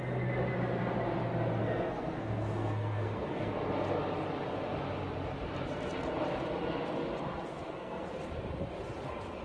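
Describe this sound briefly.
A distant engine droning steadily, its pitch drifting slowly up and down.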